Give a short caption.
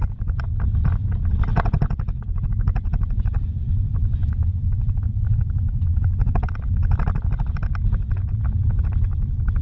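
Car driving on a dirt road, heard from inside the cabin: a steady low rumble from the engine and tyres, with scattered knocks and rattles.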